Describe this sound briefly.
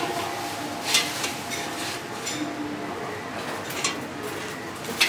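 Square steel tubes, 1-inch and drilled, clanking as they are set down and shifted on a steel workbench frame.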